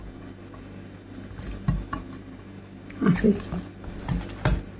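Oiled msemen dough being folded over a noodle filling and pressed flat by hand on a terracotta plate: a few soft, wet pats and squelches.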